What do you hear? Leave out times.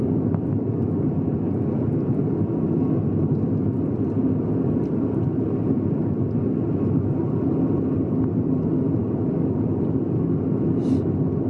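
Moving car heard from inside the cabin.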